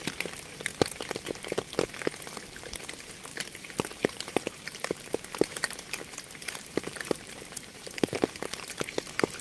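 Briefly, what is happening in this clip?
Rain falling steadily: a constant hiss dotted with many sharp, close drop strikes.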